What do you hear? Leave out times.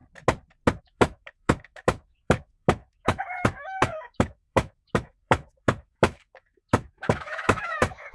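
Hand hammer striking a red-hot bar of bearing steel on an anvil while forging a knife.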